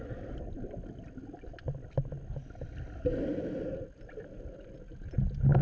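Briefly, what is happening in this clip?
Underwater sound of a scuba diver's breathing.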